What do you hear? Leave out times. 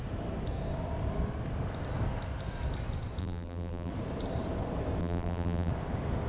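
Moving vehicle on the road: a steady low rumble of engine, tyres and wind that grows gradually louder.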